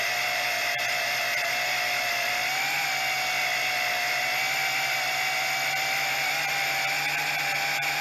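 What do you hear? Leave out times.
Tarantula X6 quadcopter's motors and propellers whining steadily, heard up close from a camera mounted beneath the drone, as it lifts off from grass and climbs.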